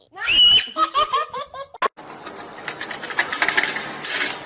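A man laughing heartily in rapid, rhythmic bursts, cut off abruptly about one and a half seconds in; after that a rough hiss with fast clicks.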